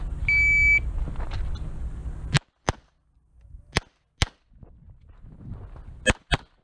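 Shot timer's start beep, a steady tone of about half a second, about half a second in. Then six pistol shots fired in three quick pairs over the next four seconds.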